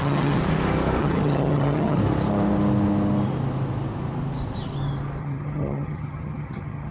CALLE 2 # 10- 36 BARRIO ARRIBA, Mompós, Bolívar, Colombia - Trombón
Un trombonista de la banda del pueblo ensaya en la puerta de su casa.
30 April 2022